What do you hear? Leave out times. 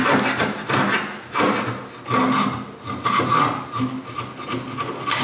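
Coping saw cutting a slot into a thin wooden board by hand, its fine blade rasping through the wood in rapid back-and-forth strokes.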